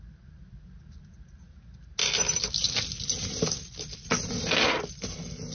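Chunky gold-toned metal chain link necklace jangling and clinking as it is picked up and handled. The jangling starts suddenly about two seconds in, after a quiet start.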